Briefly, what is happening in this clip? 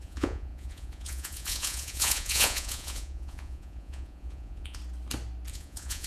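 Foil trading-card pack wrappers crinkling and tearing open in the hands, in several short bursts, over a steady low hum.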